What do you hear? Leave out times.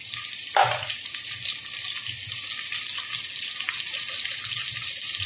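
Sliced onions frying in oil in a steel pressure-cooker pot, the sizzle building steadily louder.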